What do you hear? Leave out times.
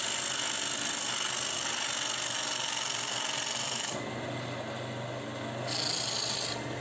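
Wood lathe running while a gouge hollows the inside of a burl bowl: a steady motor hum under the rough hiss of the tool cutting wood. The cutting drops away briefly several times, leaving only the motor hum.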